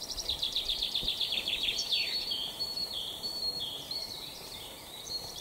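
A songbird singing: a rapid, high trill of repeated short notes, then a few held whistled notes, with the trill starting again near the end.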